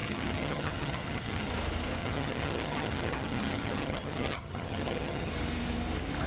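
Volvo EC210B excavator's diesel engine running steadily under working load as the bucket moves dirt, with a brief dip about four seconds in; the sound cuts off abruptly near the end.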